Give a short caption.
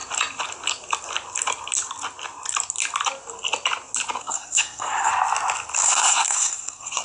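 Close-miked eating of a pepperoni pizza baked in a bowl-shaped crust: crisp crust crunching under repeated bites, with wet chewing between them.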